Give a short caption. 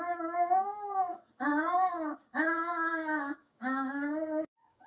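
Recorded howling played back.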